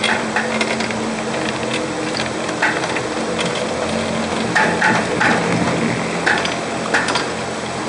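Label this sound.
chairlift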